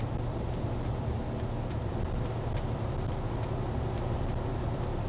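Steady low drone of a truck's engine and road noise, heard inside the cab while driving, with light irregular ticks scattered through it.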